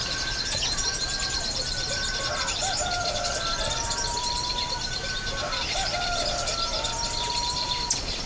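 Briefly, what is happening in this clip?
Several wild songbirds calling: clear whistled phrases that bend up and down in pitch, over a steady stream of high, thin chirps.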